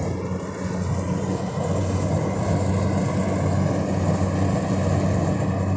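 Kubota tracked combine harvester running steadily while harvesting rice, a constant low diesel engine drone mixed with the hum of its machinery, growing louder about one and a half seconds in.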